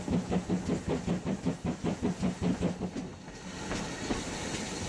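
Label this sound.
steam locomotive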